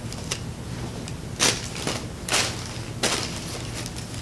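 Cloth dust bags and tissue paper rustling in a cardboard shoe box as the bags are lifted out, three short rustles about a second apart.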